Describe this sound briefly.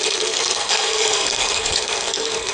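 Gas-fired live-steam Mamod 0-4-2 tender locomotive in 16 mm scale running on its track, a fast, steady rattling beat of steam exhaust and wheels on rail.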